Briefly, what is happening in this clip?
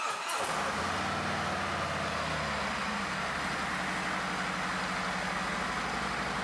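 2017 Harley-Davidson Street Glide's Milwaukee-Eight 107 V-twin being started.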